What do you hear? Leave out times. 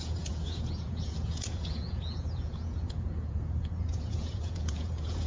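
Hand scissors snipping the tops off chili pepper plants.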